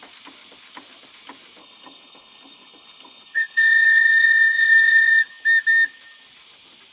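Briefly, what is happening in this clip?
Steam locomotive whistle.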